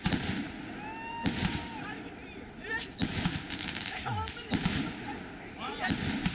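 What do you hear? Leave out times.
Consumer aerial fireworks bursting overhead: a rapid, irregular string of sharp bangs and crackles, dozens of reports one after another.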